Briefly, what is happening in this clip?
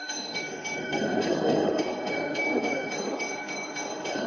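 V/Line N-class locomotive's EMD 12-cylinder two-stroke diesel running as it hauls passenger carriages past and over a level crossing, with wheel and rail noise. The crossing's warning bells ring steadily throughout.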